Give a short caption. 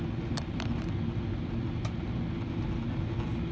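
Cabin noise of a Boeing 777-300ER in descent, heard from a window seat: a steady low rumble of engines and rushing air, with a few faint clicks.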